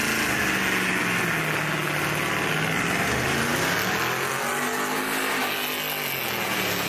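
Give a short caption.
LS-swapped Ford F-100 pickup's V8 held at high revs during a burnout donut, its rear tires spinning and smoking on wet pavement.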